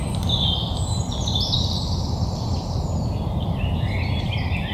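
Songbirds singing in woodland: faint, busy high warbling phrases that come and go, over a low steady background rumble.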